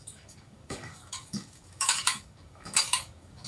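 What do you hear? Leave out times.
Stainless steel spoon and steel bowls and plates clinking.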